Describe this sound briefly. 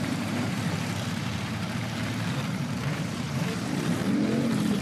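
Several demolition derby cars running and revving at once, their engine notes rising and falling, with scattered sharp bangs of cars hitting each other.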